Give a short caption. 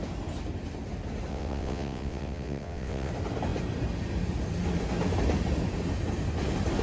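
Freight train of covered hopper cars rolling past close by.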